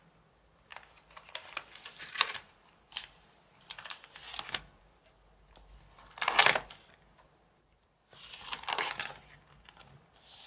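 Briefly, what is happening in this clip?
Paper and plastic sheets rustling and crinkling as they are handled in short bursts, with a few sharp clicks from a ring-bound planner's metal binder rings.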